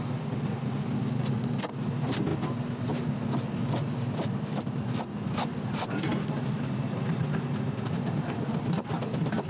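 Chef's knife slicing a carrot on a plastic cutting board: sharp knife strikes on the board about two to three a second, quickening into rapid chopping near the end as the slices are cut into matchsticks. A steady low hum sits underneath.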